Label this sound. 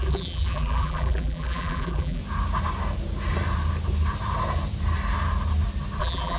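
marker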